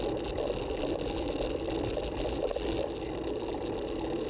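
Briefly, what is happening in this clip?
Road bicycle rolling on asphalt, a steady rumble and rattle carried through the handlebar-mounted camera.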